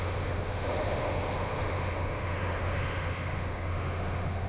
美崙海濱公園, Hualien City - Construction sounds harbor area
In the roadside park, Cicadas sound, Traffic Sound, Construction sounds harbor area
Binaural recordings